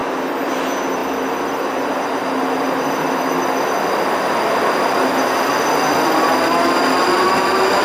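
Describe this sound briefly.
ScotRail Class 334 electric multiple unit pulling out of the platform and accelerating past, its drive giving several whines that climb slowly in pitch over the running noise of wheels on rail. The sound grows steadily louder as the carriages go by.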